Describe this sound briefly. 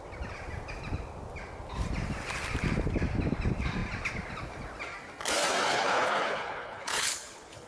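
Footsteps crunching through dry leaf litter and twigs, with clothing rustling against a body-worn camera.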